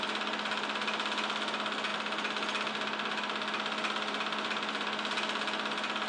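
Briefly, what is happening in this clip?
Film projector running steadily: a fast, even mechanical clatter over a constant hum.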